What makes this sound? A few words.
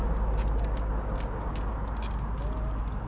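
traffic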